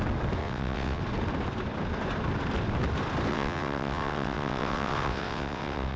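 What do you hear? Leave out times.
GhostRider wooden roller coaster train running at speed: a loud continuous rumble and rattle of the train on its wooden track, with heavy wind on the microphone and a few sharp knocks as the cars jolt along the track.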